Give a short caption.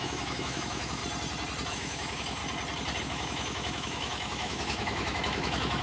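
Diesel-driven portable bandsaw sawmill running steadily while its blade saws a log into planks, a high hissing whine coming and going several times as the blade cuts through the wood.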